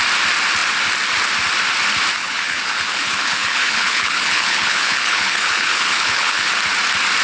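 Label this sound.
applause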